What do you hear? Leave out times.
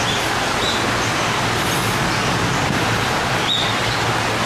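Wild birds chirping in woodland.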